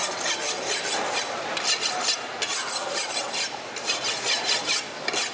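A large curved fish knife being sharpened on a whetstone: quick back-and-forth scraping strokes of steel on stone, about two a second.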